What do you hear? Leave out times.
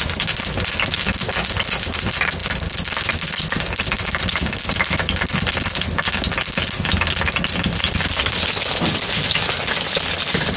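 Chicken legs cooking in melted lard in a cast-iron pan over a wood fire.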